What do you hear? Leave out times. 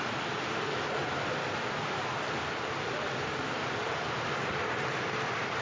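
Heavy monsoon rain falling, a steady even hiss.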